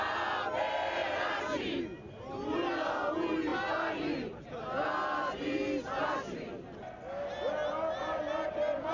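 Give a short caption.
A crowd of protesters chanting slogans in Greek in unison: loud shouted phrases, one after another, with short breaks between them.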